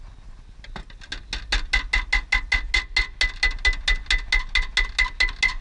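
Hammer blows on pre-painted aluminium roofing sheet, a quick even run of about five a second with a metallic ring. The run builds up about half a second in, breaks off shortly before the end, and two last blows follow.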